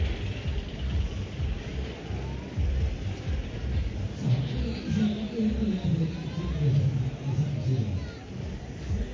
Volkspark Hasenheide, Berlin, Deutschland - Volkspark Hasenheide, Berlin - Maifest (fun fair) ambience
Volkspark Hasenheide, Berlin - Maifest (fun fair) ambience. [I used the Hi-MD recorder Sony MZ-NH900 with external microphone Beyerdynamic MCE 82]
Berlin, Germany, 20 May 2012